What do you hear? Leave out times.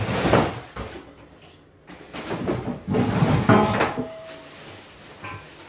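Cardboard box being torn open by hand: flaps ripped and pulled back, with scraping, rustling and sharp knocks.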